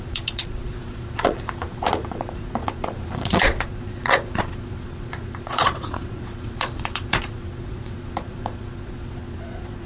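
Small plastic makeup containers handled in the fingers: a run of sharp, irregular clicks and taps, the loudest about three and a half seconds in, thinning to a few faint ticks near the end.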